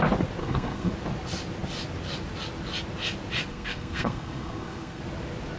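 Double-edge safety razor scraping through lathered stubble in a run of about eight short, faint strokes, roughly three a second, stopping about four seconds in with a small knock.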